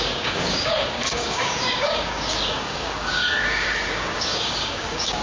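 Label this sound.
birds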